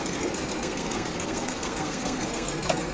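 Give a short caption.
Small plastic blow-moulding machine running with a steady mechanical noise while a green plastic tube is pushed down from its flame-heated head into the metal mould.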